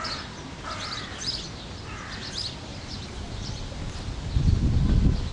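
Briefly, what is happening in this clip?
Zoo aviary birds calling.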